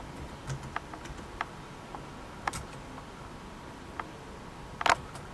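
Laptop keyboard keys tapped slowly and unevenly: a scattering of soft single clicks, with two louder taps about two and a half and four and a half seconds in.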